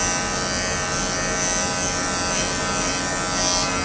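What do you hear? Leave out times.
Wahl Creativa cordless dog clipper, its 5-in-1 blade set to a 15, running steadily with an even hum as it clips the belly and groin hair of a toy poodle.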